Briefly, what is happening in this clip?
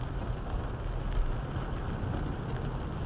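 Steady noise inside a car in a rainstorm: rain pattering on the windshield and roof over the low rumble of the car.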